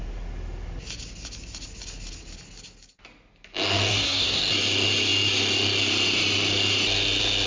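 Angle grinder fitted with a wool polishing pad and clamped in a vise, running at a steady speed from about three and a half seconds in, with a steady hum under a loud whirring hiss. Before it, faint scratchy rubbing.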